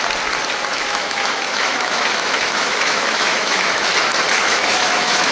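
A large concert audience applauding steadily.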